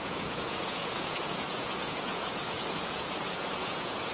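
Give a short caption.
Steady rain falling on a puddle and leaves: an even hiss flecked with many small drop impacts.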